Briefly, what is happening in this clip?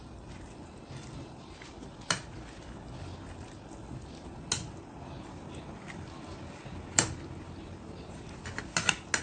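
A white ladle clicking against a stainless steel cooking pot as it presses greens down into the broth: a few single sharp taps spread out.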